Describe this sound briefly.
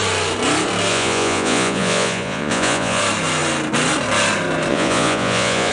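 Chevrolet Silverado pickup's engine revved over and over through its exhaust, the pitch rising and falling in quick repeated revs.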